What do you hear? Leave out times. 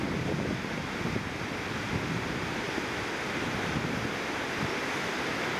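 Gariep (Orange) River whitewater rushing steadily through a narrow channel between granite boulders, a continuous loud churn with no let-up.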